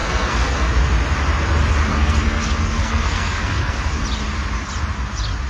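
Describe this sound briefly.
City street traffic noise.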